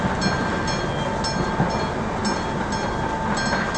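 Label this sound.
crossing bell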